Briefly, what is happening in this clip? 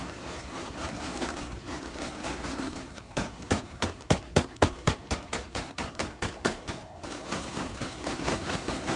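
A plastic-wrapped bale of pine shavings being handled and opened.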